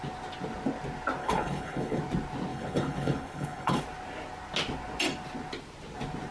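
Hand scraping and rubbing at a plaster ceiling, with scattered sharp knocks and clicks; the loudest come about four and five seconds in. A faint steady hum runs underneath.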